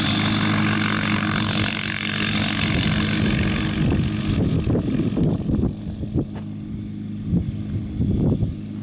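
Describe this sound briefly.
Pipistrel Sinus motorglider's Rotax 912 four-cylinder engine and propeller running steadily at taxi power.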